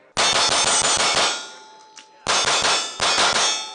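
Three bursts of rapid metallic clanging, each leaving a ringing tone behind it. The first lasts about a second, and two shorter ones follow close together past the middle.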